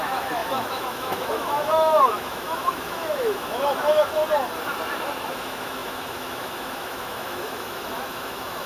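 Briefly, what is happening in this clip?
Shouts and calls from players on an outdoor football pitch, heard at a distance over a steady rushing background noise.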